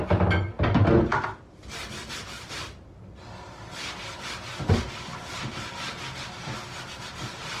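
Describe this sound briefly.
Washing up at a kitchen sink.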